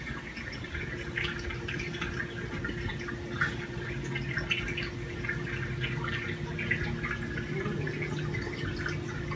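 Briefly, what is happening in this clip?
Reef aquarium water trickling and dripping, with many small irregular splashes over a steady low hum.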